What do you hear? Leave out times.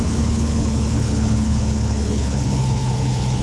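Radio-controlled model airplane's motor running continuously under a rushing noise, its pitch shifting with the throttle.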